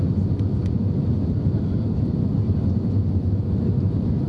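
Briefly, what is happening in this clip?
Steady low rumble of airflow and the IAE V2500 turbofan engines heard inside the cabin of an Airbus A320-232 during its descent to land, with a faint steady hum on top.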